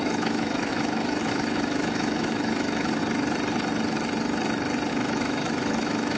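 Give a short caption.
Scratch-built Tubal Cain 'Polly' vertical model steam engine running steadily under steam.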